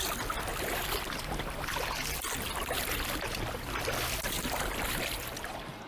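Kayak paddles dipping into river water, with dripping and splashes, a few stronger strokes about once a second. The water sound cuts off abruptly about five and a half seconds in, leaving a quieter background.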